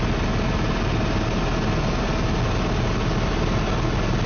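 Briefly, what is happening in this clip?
Helicopter engine and rotor running steadily in level flight, heard from inside the cabin as a loud, even drone with a few faint steady tones in it.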